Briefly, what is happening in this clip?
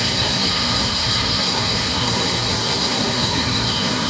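Film laminating machine running steadily as printed sheets feed through its rollers: a continuous mechanical noise with a steady low hum and a high whine.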